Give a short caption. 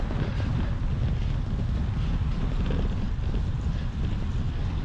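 Heavy wind buffeting on the microphone of a camera carried on a moving cyclocross bike: a steady low rumble with a few faint clicks and rattles over it.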